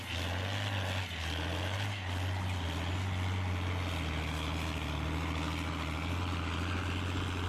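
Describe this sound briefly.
Diesel tractor engines (a Volvo BM 810 Turbo and a John Deere) running hard under load while pulling ploughs through soil, a loud steady drone.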